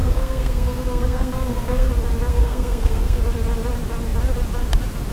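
A flying insect buzzing steadily, its pitch wavering slightly, over a low rumble. A single sharp click about four and a half seconds in.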